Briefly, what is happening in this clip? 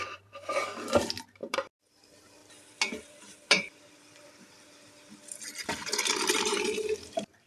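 Kitchen cooking sounds: a run of sharp knocks from a knife chopping onion on a wooden cutting board.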